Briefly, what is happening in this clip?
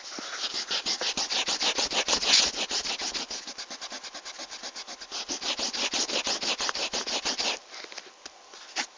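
Scratchy rubbing on paper. There are two long stretches of steady rubbing.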